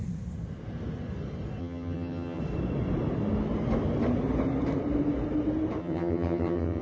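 CTA electric rapid-transit train pulling out of a station: a steady rumble, then a motor whine rising in pitch from about three and a half seconds in as it gathers speed, with wheels clicking over rail joints.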